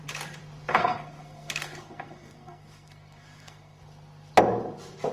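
A few short clicks and rustles of handling, then one sharp knock about four seconds in and two lighter ones after it, over a steady low hum.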